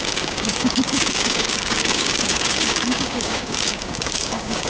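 Dry grain being shaken out of a plastic bag into a metal camp pot: the bag rustles and the grains hiss as they pour and settle, loudest through the middle.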